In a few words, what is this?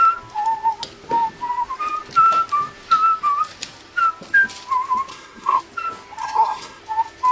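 whistling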